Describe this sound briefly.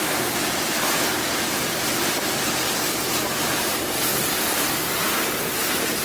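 Fishing charter boat running at speed: loud, steady wind blasting the microphone and water rushing along the hull, over a low, even engine drone.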